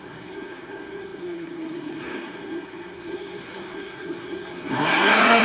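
Yamaha Nytro snowmobile's four-stroke triple, fitted with an aftermarket exhaust and Ultra Q silencer, running steadily at low revs. About four and a half seconds in it is throttled hard, the engine note climbing then dropping back as the throttle is released.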